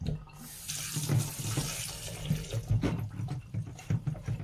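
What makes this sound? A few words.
water tap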